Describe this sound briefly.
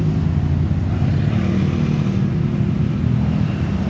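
Distant jet rumble from an Airbus A320-216's CFM56 turbofans, mixed with road traffic.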